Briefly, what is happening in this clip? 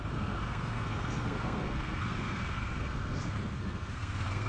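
Bajaj Discover motorcycle's single-cylinder four-stroke engine running at low speed, heard from on the bike.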